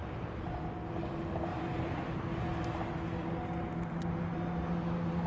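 EU07 electric locomotive hauling a container freight train on approach, a steady running hum with several held tones over a noise haze, growing slowly louder. A lower, stronger tone comes in about three seconds in.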